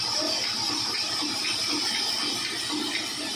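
Band sawmill running: a steady mechanical hiss and low hum, with a faint pulse about three times a second, as the log carriage moves along its rails toward the blade.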